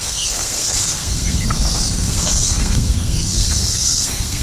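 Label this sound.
insects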